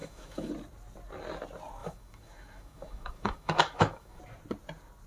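A laptop's cardboard retail box being handled and turned around by hand: rustling and sliding on the cardboard, then a quick run of sharp taps and knocks a little past the middle, with one more shortly after.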